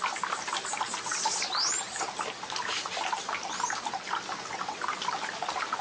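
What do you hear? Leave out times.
Rain falling and dripping on leaves. A few bird calls sound over it.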